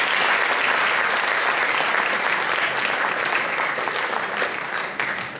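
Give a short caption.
Audience applauding, a dense spread of many hands clapping.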